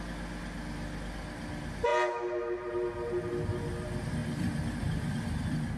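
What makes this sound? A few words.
train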